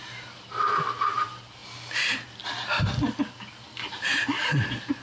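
A woman's breathless, wheezing laughter, coming as short gasps and breathy bursts in fits.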